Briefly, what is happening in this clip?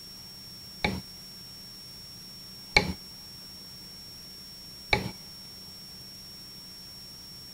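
Kitchen knife tapping down onto a wooden cutting board while slicing a grilled steak, eight short sharp knocks.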